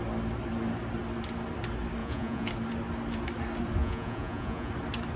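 Light, scattered metallic clicks, about half a dozen, as a motorcycle shift linkage rod is turned and fitted by hand, over a steady low hum.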